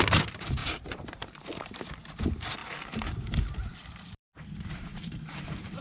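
Paper crinkling and tearing as a goat bites into a sheet of paper and chews on it. The sound drops out for a moment a little over four seconds in, then fainter scuffing follows.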